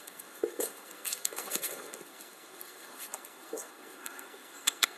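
German shorthaired pointer puppies' claws pattering and scratching on a concrete path, with a few brief squeaks. Near the end a quick, even run of sharp clicks starts, about five a second.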